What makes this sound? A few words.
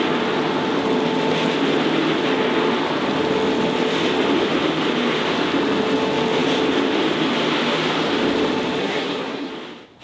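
rug scrubbing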